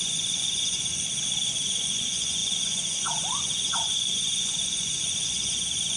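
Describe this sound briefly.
Insects trilling steadily at several high pitches.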